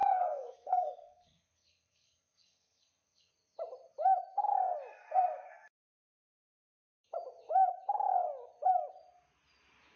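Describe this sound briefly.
Male spotted dove cooing.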